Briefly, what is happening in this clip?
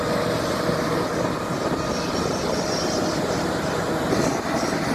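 Propeller-driven planes flying in formation, their engines making a steady, unchanging drone.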